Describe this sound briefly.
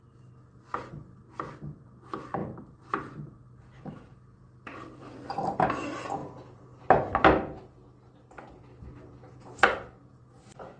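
Kitchen knife chopping food on a wooden cutting board.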